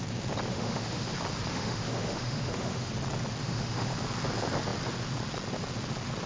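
Wind buffeting a bicycle-mounted camera's microphone while riding, over a steady low rumble from the bike rolling on the road.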